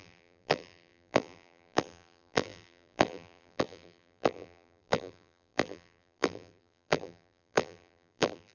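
A blade chopping into a wooden log with about fourteen even blows, roughly one and a half a second, which stop a couple of seconds before the end.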